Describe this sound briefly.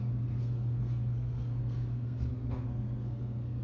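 Kitchen work noise: a steady low machine hum with scattered sharp knocks and clicks of things being handled, about half a dozen over the stretch.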